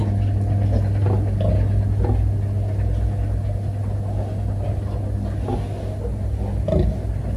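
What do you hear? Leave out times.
Pigs in a farrowing pen grunting.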